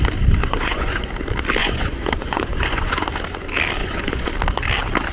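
Nordic touring skate blades scraping and gliding over natural lake ice, a hissing scrape at each stride every second or two. Sharp clicks and a low rumble run underneath.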